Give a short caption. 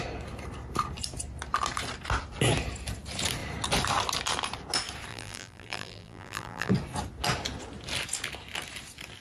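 Plastic LEGO bricks being handled and pressed together, with loose pieces clattering on a wooden tabletop.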